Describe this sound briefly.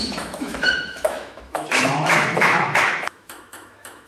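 Table tennis ball clicking sharply off the bats and the table in short exchanges, with loud voices or shouts in between.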